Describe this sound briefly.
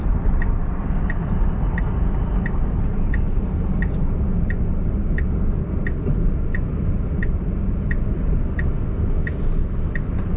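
Car driving through city streets.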